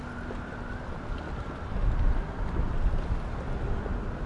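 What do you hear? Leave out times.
Wind buffeting the microphone over waterside ambience.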